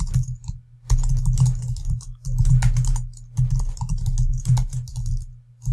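Typing on a computer keyboard: keystrokes come in irregular runs, with a short pause about a second in and another near the end.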